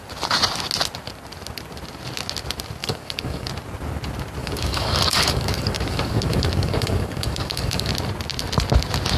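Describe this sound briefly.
Small fire of dry twigs and tinder crackling and popping as it catches and builds.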